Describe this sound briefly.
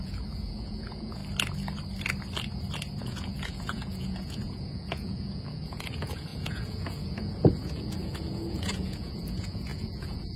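Raccoons eating, with scattered short crunches and chewing clicks, over a steady high-pitched drone.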